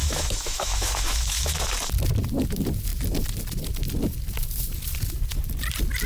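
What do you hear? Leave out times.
Footsteps crunching and snapping through leaf litter and sticks on a steep wooded slope, with heavy rumbling of movement and rubbing on a body-worn camera microphone.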